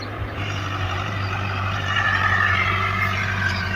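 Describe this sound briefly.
A New Holland 640 tractor's diesel engine runs steadily under load while it pulls a tine cultivator through dry field soil. It fades as the tractor moves away to the far end of the field.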